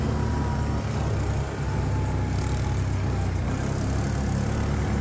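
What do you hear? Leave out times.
Can-Am four-wheeler engine running steadily under the rider on a muddy trail.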